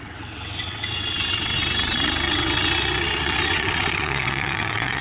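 Al-Ghazi farm tractor's diesel engine running steadily as it drags a rear leveling blade through sandy soil, getting louder about half a second in as it comes close.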